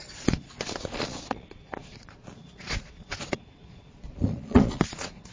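Handling noise of a phone being shifted and propped up: scattered clicks, knocks and rustles, with the loudest knock and rustle a little before the end.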